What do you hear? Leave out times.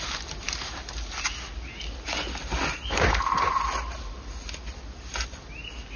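A knife blade cutting and tearing through a mat of moss, giving quiet scattered crackles and scrapes.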